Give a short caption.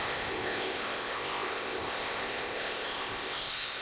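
Several MST RRX-D 2WD radio-controlled drift cars running laps, heard as a steady mechanical whir and hiss from their electric motors and drivetrains.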